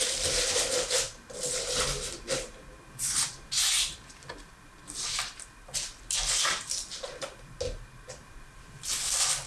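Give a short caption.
Fresh basil and mint leaves rustling and crinkling as they are dropped and pressed by hand into a plastic blender jug, in irregular bursts with brief pauses.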